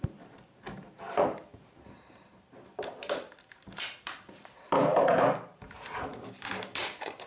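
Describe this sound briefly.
Unboxing: a knife tip scraping and clicking as it slits the plastic shrink-wrap on a small cardboard box.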